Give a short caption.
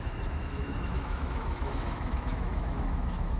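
Outdoor roadside background noise: a steady low rumble with a faint hiss, with no clear single event.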